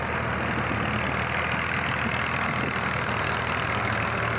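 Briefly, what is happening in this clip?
Belarus tractor's diesel engine running under load while pulling a loaded tipping trailer through deep sand.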